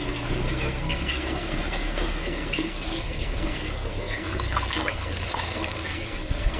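Water sloshing and dripping as a sponge is dipped and squeezed out in a plastic basin of water, with a few small splashes about four and a half seconds in.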